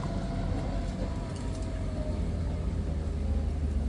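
Truck engine running steadily.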